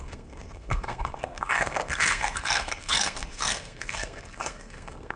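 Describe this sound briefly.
Samoyed dog crunching and chewing crisp puffed corn snacks close to the microphone.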